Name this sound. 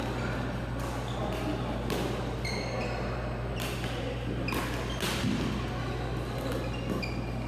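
badminton racket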